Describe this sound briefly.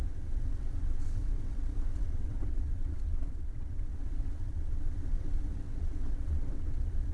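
A car driving.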